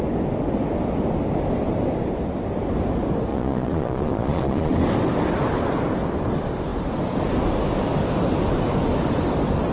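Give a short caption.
Ocean surf washing in over a sandy beach.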